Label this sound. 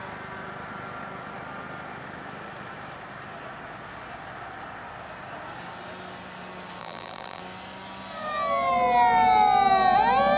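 siren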